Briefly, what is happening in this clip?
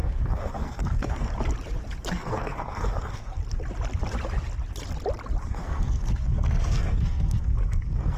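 Kayak paddle strokes splashing and dripping in the water, with wind buffeting the microphone throughout.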